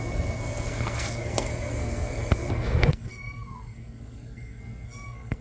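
Month-old kittens mewing: short, thin, high cries, two of them in the second half. Before them come a few sharp clicks and knocks over a rustling background, which stops abruptly about three seconds in.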